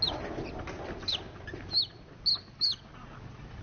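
An animal's short, high-pitched squeaks, about five in three seconds, each falling in pitch; the middle one is the loudest.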